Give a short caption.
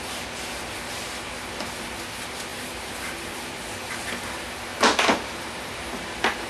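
Hands rubbing and pressing a black pad down onto a plywood board freshly coated with spray adhesive.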